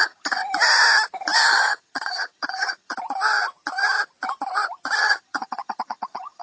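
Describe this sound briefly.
White-breasted waterhen calling.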